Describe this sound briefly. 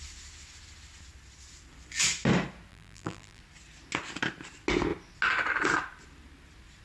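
Kitchenware knocking and clinking as it is handled.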